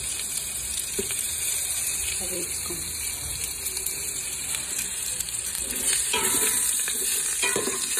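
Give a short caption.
Sliced radish, tomato and onion sizzling as they fry in hot oil in a stainless steel pot.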